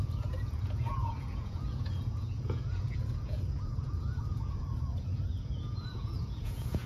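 Birds chirping and calling in short wavering notes over a steady low rumble, with a couple of light knocks.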